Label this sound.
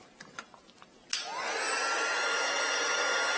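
heat gun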